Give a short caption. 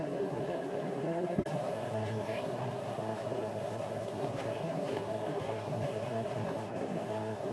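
A woodworking power tool running steadily, a motor whine with a rough working noise over it.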